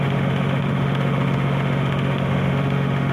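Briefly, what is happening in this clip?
Fishing boat's engine running steadily at an even speed, heard from aboard the boat.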